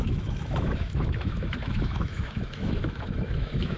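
Wind buffeting the microphone over water lapping around a small boat, with scattered light clicks and knocks.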